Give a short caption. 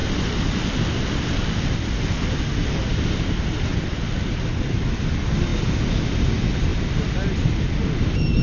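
Wind buffeting the microphone of a camera on a paraglider in flight: a loud, rough rumble that rises and falls in gusts.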